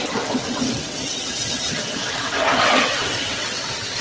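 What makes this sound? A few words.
toy train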